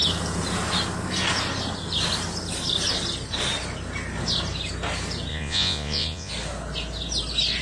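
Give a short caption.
Small birds chirping over a steady low engine rumble.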